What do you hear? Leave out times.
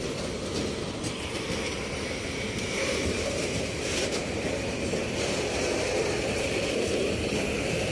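Freight train of open high-sided wagons rolling past at close range: a steady rumble and rattle of wheels on rails, with occasional short sharp clicks.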